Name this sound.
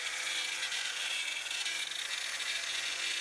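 circular saw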